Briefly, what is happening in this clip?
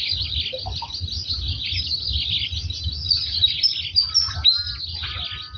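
Small birds chirping and calling continuously in quick, short, falling notes.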